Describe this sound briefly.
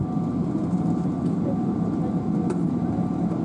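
Cabin noise inside a Boeing 777-300ER moving on the ground: its GE90-115B engines run steadily, a deep rumble with two steady whining tones over it.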